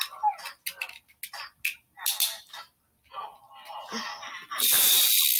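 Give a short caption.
Small plastic clicks and rattles of a Beyblade top being handled and its parts snapped together.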